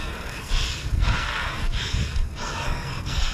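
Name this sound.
breathing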